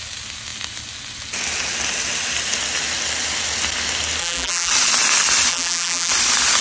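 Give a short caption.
Food sizzling on a hot flat-top griddle, a steady frying hiss.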